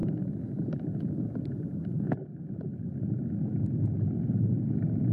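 Wind buffeting the microphone of a camera carried on a moving mountain bike on a dirt trail: a loud, low rumble that grows a little louder in the second half, with scattered sharp clicks and knocks as the bike rattles over the bumps.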